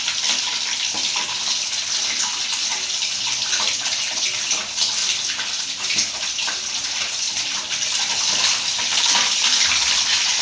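Fish frying in hot oil in a wok over a gas flame: a steady sizzle with many small crackles and spits, a little stronger near the end.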